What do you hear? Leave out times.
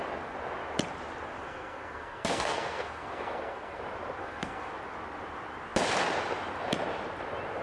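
Brothers Pyrotechnics 'Wind Up' 500-gram firework cake firing.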